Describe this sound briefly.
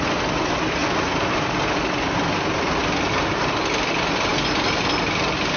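Rocky Mountain Construction hybrid roller coaster train running on its steel track, a steady rapid mechanical clatter.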